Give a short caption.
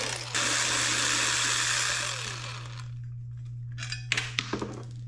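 Cordless power driver running bolts in through a socket extension, tightening the pannier bracket bolts. It runs in three bursts.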